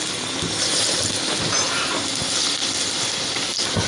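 Moong dal batter dumplings deep-frying in hot oil: a steady high sizzle with scattered pops and crackles as more batter is dropped into the oil.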